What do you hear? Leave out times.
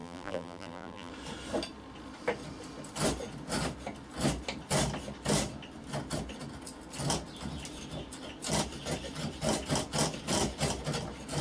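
Runs of short rubbing strokes from a metal hand tool filing and scraping along the edge of a hardwood dovetail-plane body held in a vise, trimming it until it fits.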